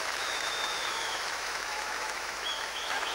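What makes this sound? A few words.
applause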